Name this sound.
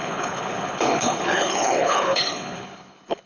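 ladle and pan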